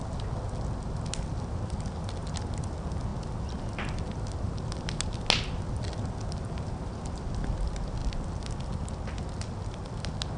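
Open fire burning, crackling with many small pops over a steady low rumble, and one louder pop a little past halfway.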